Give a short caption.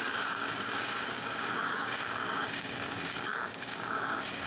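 Stick-welding arc from a 6010 electrode crackling and sputtering steadily during an open-root pipe pass.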